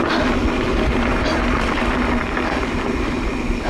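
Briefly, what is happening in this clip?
A mountain bike rolling fast over a dirt and gravel trail.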